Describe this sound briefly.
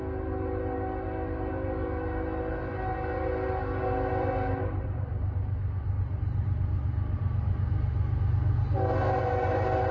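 CSX freight train's diesel locomotives sounding a multi-chime air horn in two long blasts.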